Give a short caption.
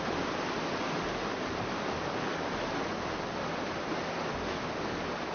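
Stream water cascading over rocks, a steady rush that slowly grows quieter.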